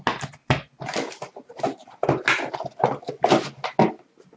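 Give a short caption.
Handling of a cardboard box and plastic-cased trading cards: a quick string of short knocks, taps and rustles as the box flaps are worked and the cards are lifted out and set down in a stack on the counter.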